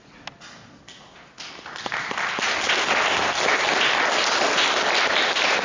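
Audience applauding: a few scattered claps, then full applause building about two seconds in and holding steady.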